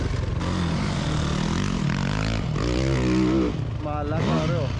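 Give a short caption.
Enduro dirt bike engines revving hard up and down under load in loose sand, their pitch sweeping up and falling back again and again.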